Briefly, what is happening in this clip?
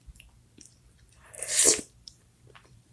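Wet biting and chewing of a whole sauced octopus, in several short bursts with pauses between.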